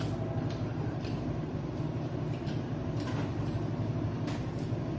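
Soft irregular clicks and smacks of people eating with their hands from plates, over a steady low hum.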